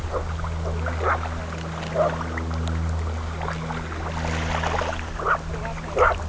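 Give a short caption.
A steady low engine hum, pulsing slightly.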